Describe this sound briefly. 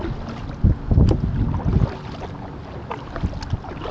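Kayak paddle blades dipping and splashing in choppy water, stroke after stroke, with water slapping the hull.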